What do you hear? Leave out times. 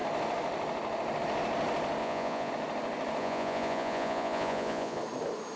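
Semi-automatic bagging and packing line machinery running.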